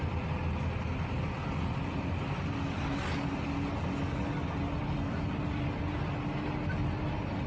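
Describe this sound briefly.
A motor vehicle running: a steady low rumble with a faint engine hum that rises slightly in pitch.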